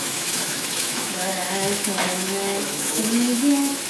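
Food frying and sizzling in a pan on a gas stove, with the odd click of a utensil. A woman hums a tune over it from about a second in.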